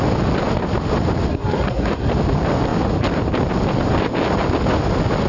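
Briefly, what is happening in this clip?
Wind rushing over the microphone, mixed with the road and engine noise of an Opel Speedster roadster driven at speed on track. The noise is loud and steady, with no clear engine note standing out.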